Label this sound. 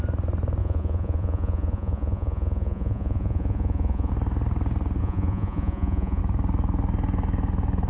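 motor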